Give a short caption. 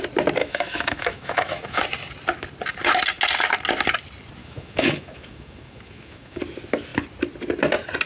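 Hands handling small plastic toy containers in irregular bursts of clicks, rustling and crinkling. Shredded crinkly bits are tipped out of them onto trays of slime.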